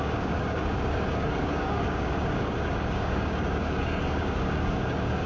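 Motorcycle engine running steadily while being ridden along the road, at an even level with a low steady hum.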